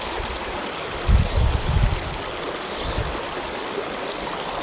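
Small mountain creek running steadily over rocks and cobbles, with a brief low buffeting about a second in.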